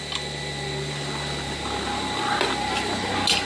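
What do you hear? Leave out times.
Hands working a tubeless tyre onto a motorcycle's alloy wheel rim, with handling and rubbing sounds and a few sharp knocks.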